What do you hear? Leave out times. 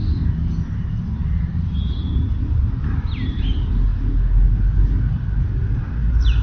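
Birds chirping: scattered short calls, a few of them quick sweeping whistles, over a steady low rumble.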